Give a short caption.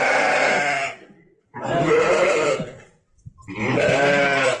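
A sheep bleating loudly and repeatedly.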